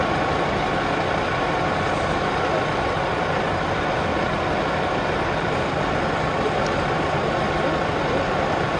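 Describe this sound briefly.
Large diesel engine idling steadily.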